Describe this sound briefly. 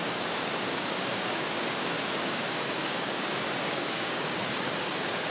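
A wide curtain waterfall pours over mossy rock into churning white water below, making a steady, even rush of falling and tumbling water.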